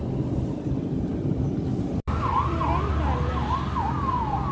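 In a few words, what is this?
siren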